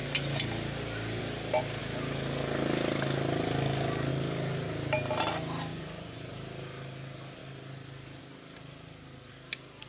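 An engine humming steadily, fading away over the last few seconds, with a few sharp clinks in the first half.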